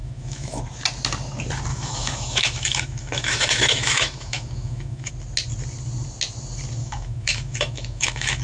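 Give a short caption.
Small cardboard-and-plastic lure package being handled.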